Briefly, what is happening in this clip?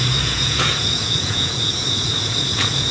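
Crickets chirping steadily.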